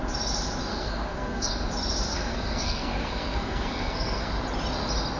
from/behind window, Mladinska, Maribor, Slovenia - morning, wind instrument somewhere
24 April 2014